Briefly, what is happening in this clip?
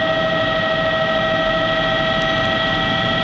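Helicopter engine and rotor noise heard inside the cabin in flight.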